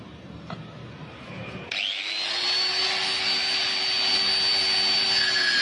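Electric angle grinder with a thin cutting disc switched on about one and a half seconds in, spinning up with a rising high whine and running steadily. Near the end the whine drops as the disc starts cutting into the steel plate.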